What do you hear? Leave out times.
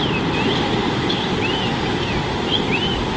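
Steady wind noise buffeting the microphone at an open watering hole.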